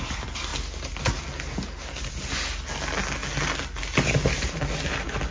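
Soft, uneven crinkling and rustling of a diamond painting canvas's clear plastic cover film and a paper chart sheet as hands smooth and shift them.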